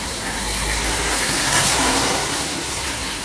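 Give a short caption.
A road vehicle passing by.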